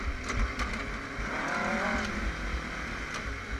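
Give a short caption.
A dune buggy's engine revving up and down in repeated rising and falling sweeps as it drives.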